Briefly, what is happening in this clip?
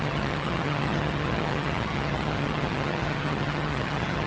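Steady, unbroken rush of falling water from a waterfall.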